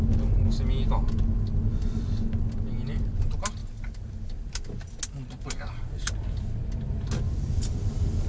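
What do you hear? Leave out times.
Inside the cabin of a Honda Odyssey minivan on the move.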